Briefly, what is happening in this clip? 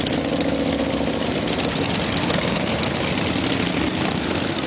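A long procession of motorcycles, mostly big touring bikes, rumbling steadily past one after another.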